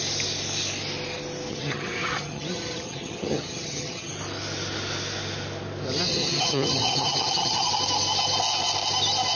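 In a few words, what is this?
surgical drill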